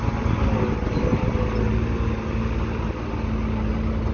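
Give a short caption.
Diesel engine of a loaded 5-ton dump truck running steadily as it crawls through mud, a constant low drone.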